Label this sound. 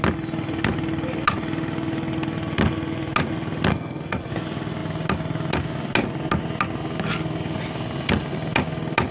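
knife chopping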